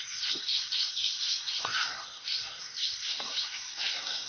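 Runs of short, high chirps from wildlife, about four a second, in several groups, with one rising call about two seconds in, over a steady high-pitched hiss.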